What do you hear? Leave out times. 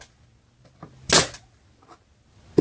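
Nails being driven into the wooden boards of a birdhouse.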